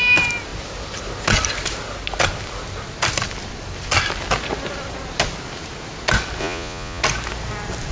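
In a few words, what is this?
hoe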